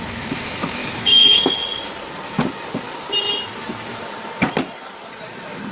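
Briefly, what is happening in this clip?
Metal parts of a ceiling fan motor being handled.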